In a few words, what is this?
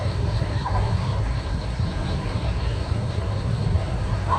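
insect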